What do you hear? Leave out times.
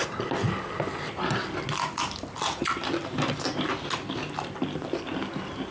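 Close-miked eating of spicy instant ramen noodles.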